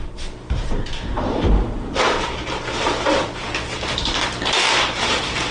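Footsteps and a drawer being opened, rummaged through and shut: a string of short knocks and scrapes, with a louder clatter about four and a half seconds in.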